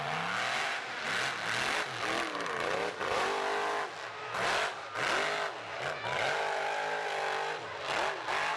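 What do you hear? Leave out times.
Mud bog truck's engine revving hard on the throttle through the mud pit.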